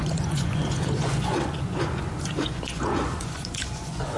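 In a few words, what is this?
chewing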